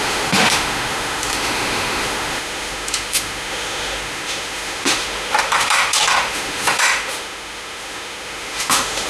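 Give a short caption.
Irregular clicks and knocks of hands working the fuse holder on the back panel of a vintage Tektronix 545A oscilloscope.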